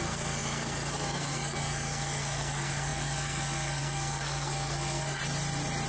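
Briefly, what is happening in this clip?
Small engine of a homemade motorized hand cart running with a steady hum.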